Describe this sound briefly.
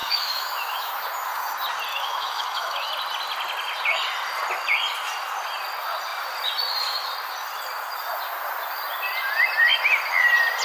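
Insects trilling in a steady, pulsing high tone over a constant hiss.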